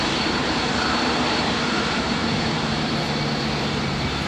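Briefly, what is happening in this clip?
Boeing 787-9 Dreamliner's turbofan engines running as the airliner taxis and lines up on the runway: a steady jet engine rumble with a faint high whine.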